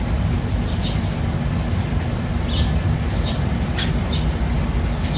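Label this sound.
bird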